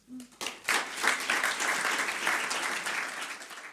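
Audience applauding. The clapping starts about half a second in and fades away near the end.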